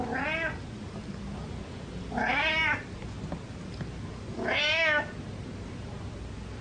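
Domestic cat meowing three times, about two seconds apart, each meow a short call that wavers in pitch; the second and third are louder than the first.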